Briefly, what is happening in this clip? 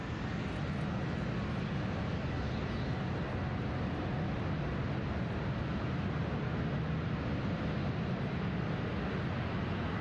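Embraer Praetor 600 business jet's twin Honeywell HTF7500E turbofans flying past.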